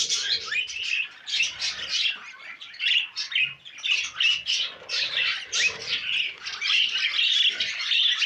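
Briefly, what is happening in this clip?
Male budgerigars warbling and chattering nonstop: fast, rambling twitters, chirps and squawks. This is budgie courtship warbling while one bird mounts the other.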